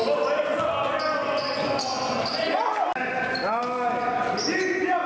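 Sounds of a basketball game in play: a basketball bouncing, sneakers squeaking on the gym floor in short rising-and-falling squeals, several of them together near the end, and players' voices.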